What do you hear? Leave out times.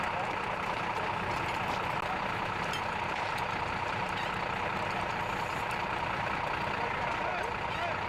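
Fire apparatus diesel engine running steadily.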